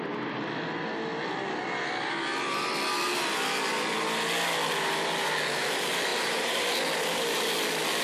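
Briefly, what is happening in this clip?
Big-block modified dirt race cars' V8 engines running hard around the oval, a continuous loud engine noise.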